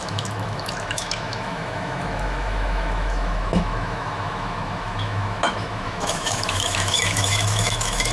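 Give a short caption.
Wire whisk beating eggs and sugar by hand in a bowl.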